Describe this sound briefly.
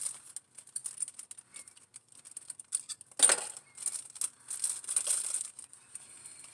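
Small plastic lip gloss tubes and wands handled and dropped into a clear plastic tub: a run of light clatters and sharp clicks, with a plastic bag crinkling.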